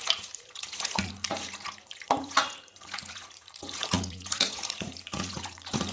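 Wet squelching of raw chicken pieces being kneaded by hand in a thick yogurt-and-spice marinade in a steel bowl, with irregular clicks and taps throughout.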